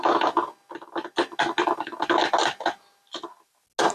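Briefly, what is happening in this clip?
Metal fork stirring a thick flour-and-water dough starter in a plastic container, clicking and scraping against the container's sides in quick runs of strokes with short pauses between.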